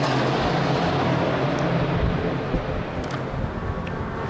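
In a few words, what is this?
race car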